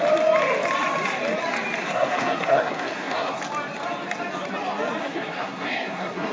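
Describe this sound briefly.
Crowd chatter: many overlapping voices of spectators and coaches talking and calling out around a grappling match in a large hall.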